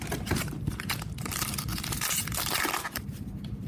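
Foil wrapper of a 2002-03 Upper Deck Series 2 hockey card pack crinkling and tearing as it is handled and opened. The loudest rustling comes in the middle, then it dies down near the end.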